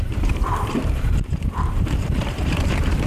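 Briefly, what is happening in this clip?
Mountain bike ridden fast down a rough, dry trail, heard from a headcam: wind buffeting the microphone under the rattle and irregular knocks of tyres, chain and frame over roots and rocks, with the rider's hard breathing.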